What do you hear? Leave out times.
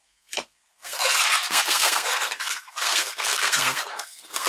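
Twisted latex balloon figures being handled, their inflated latex rubbing against hands and against each other in bursts of rustling friction noise.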